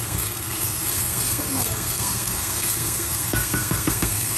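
Sliced ham and hotdogs sizzling in a frying pan while being stirred with a silicone spatula. Near the end come five quick, sharp taps of the spatula against the pan, each with a brief ring.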